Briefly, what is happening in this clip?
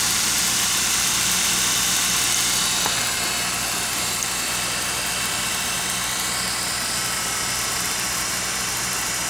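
DeJur 750 film projector running at its lowest speed with the mechanism open: its brush motor hums and the gears, cogs and chain drives whir steadily.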